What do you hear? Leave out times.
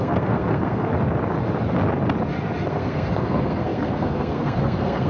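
Wind rushing over the microphone of a moving motorbike, with engine and road noise underneath.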